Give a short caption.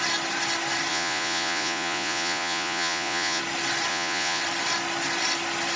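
A vacuum cleaner switches on and runs steadily at the nozzle beside the work.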